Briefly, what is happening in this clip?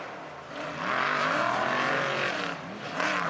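Off-road race buggies' engines revving hard as they accelerate across a dirt track, the pitch rising and falling with the revs.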